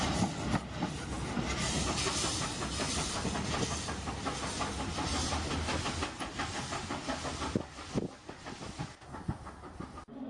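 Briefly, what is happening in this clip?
EIR 21 vintage steam locomotive running slowly past, its exhaust beating steadily over a constant hiss of steam.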